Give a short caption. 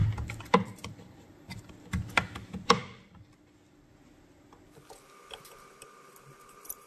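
Close handling noises of bench work on an amplifier chassis: irregular taps, clicks and rubbing as fingers handle a circuit board and a metal plate.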